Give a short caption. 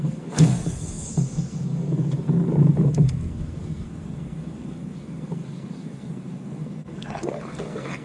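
Kayak paddle strokes.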